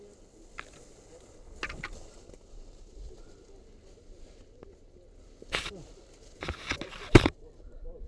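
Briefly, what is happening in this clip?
Hanging rope-jump gear handled on a body-worn camera.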